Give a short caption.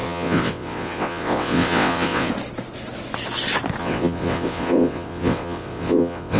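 Handling of a soft-sided fabric cooler bag.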